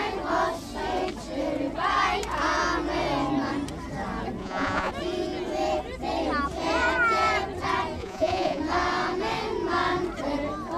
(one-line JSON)
{"title": "Bad Orb, Hauptstrasse, St. Martins-Umzug - Laternelaufen 2018", "date": "2018-11-08 17:32:00", "description": "A kindergarden in Bad Orb walks with the children, the parents and the organisers through Bad Orb with lanterns, singing traditional songs about St. Martin, a common practice in Germany, in catholic towns like Orb they sing songs about the saint st. martin. Recorded with the H2 by Zoom.", "latitude": "50.23", "longitude": "9.35", "altitude": "176", "timezone": "Europe/Berlin"}